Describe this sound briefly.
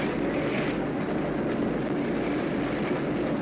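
Steady, loud machinery rumble with a constant rattle, a construction-site din.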